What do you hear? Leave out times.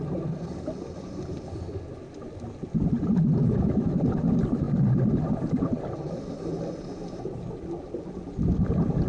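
Scuba breathing on a regulator underwater.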